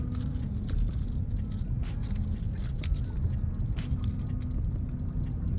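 Wind buffeting the microphone, a steady low rumble, with scattered sharp clicks over it.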